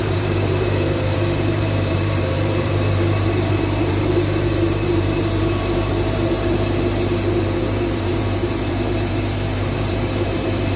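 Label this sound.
lathe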